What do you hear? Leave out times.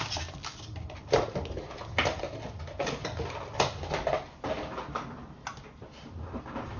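A sealed hockey-card hobby box being opened and its foil card packs handled and stacked: an irregular run of crinkling and rustling with light taps and clicks.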